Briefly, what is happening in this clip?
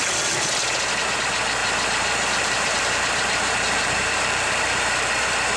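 Ford Transit van's diesel engine running at a steady idle after a hard cold start.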